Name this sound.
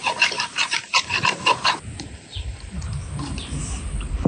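chicken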